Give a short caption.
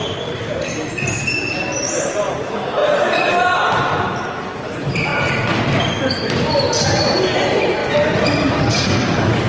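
Futsal game play in a large, echoing sports hall: the ball thudding off feet and the wooden floor amid players' shouts and calls.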